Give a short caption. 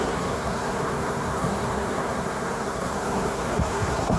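Honeybee colony's strong, steady hum as workers fan their wings at the hive entrance, circulating air to evaporate water from fresh nectar.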